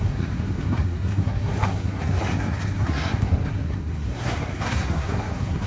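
River waves washing against a grassy bank, a steady wash of water that the narrator likens to loud sea waves, with a low rumble of wind on the microphone.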